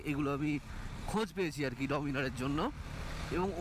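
A man's voice over a steady low rumble from a moving motorcycle.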